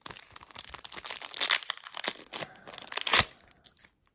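Foil wrapper of a Topps Chrome baseball card pack crinkling and tearing as it is ripped open by hand, with a few sharp louder crackles.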